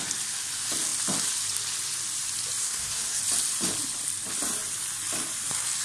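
Shredded chicken and carrot sticks sizzling in ghee in a non-stick kadhai, stirred with a silicone spatula: a steady sizzle broken by irregular soft scraping strokes of the spatula.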